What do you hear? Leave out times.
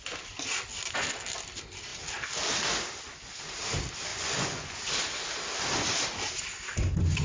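Polystyrene foam boards being handled and fitted.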